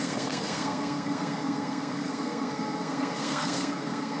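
A steady droning hum with a few steady tones in it, joined by a couple of light clicks about half a second in and soft swells of rustle or hiss.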